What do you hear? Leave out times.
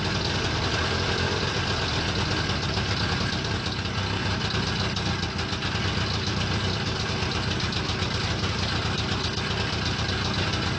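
Tula Muravey cargo scooter's single-cylinder two-stroke engine running steadily at idle on its first run after a repair.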